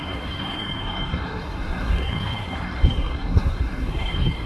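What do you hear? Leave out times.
Low, rough rumble of wind buffeting the microphone while walking.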